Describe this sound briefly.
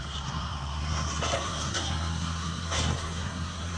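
Deutz Agrotron tractor engines running steadily, the pitch rising and falling as the engine works under load.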